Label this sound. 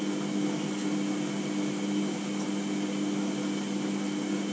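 appliance hum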